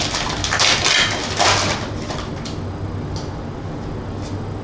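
The wrapper of a Contenders football card pack being torn open, crinkling in a few sharp bursts about one to two seconds in, followed by fainter slides and clicks as the cards are pulled out and shuffled in the hands.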